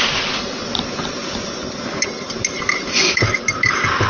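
A spoon clinking against a mug as tea is stirred: light, quick clinks, a few a second, starting about halfway through.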